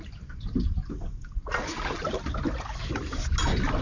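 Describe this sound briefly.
Sea water lapping and splashing against the hull of a small boat over a steady low rumble.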